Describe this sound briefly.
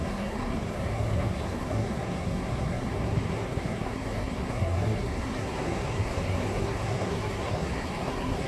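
PVC pipe extrusion line running: steady machine noise with several constant whining tones layered over it.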